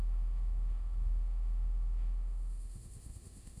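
Steady low wind rumble on the microphone, which stops with a cut about three seconds in. A high, steady pulsing insect trill comes up just before the cut and carries on.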